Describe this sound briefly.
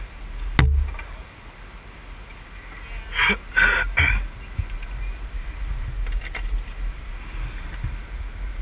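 Close handling noise.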